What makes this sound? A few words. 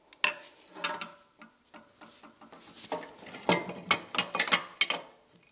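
metal tools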